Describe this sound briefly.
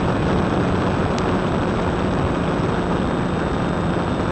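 Electric motor and propeller of a Precision Aerobatics Extra 260 radio-control aerobatic plane in flight, heard from a camera taped under the fuselage: a steady propeller drone that shifts in pitch with the throttle, under heavy wind rush on the microphone.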